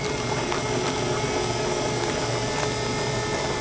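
A steady electric hum: a low drone with a higher steady tone above it.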